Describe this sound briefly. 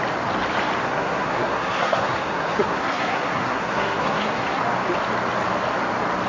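Small waves lapping at the lake shore: a steady wash of water with light splashes and drips scattered through it. A faint steady low hum runs underneath.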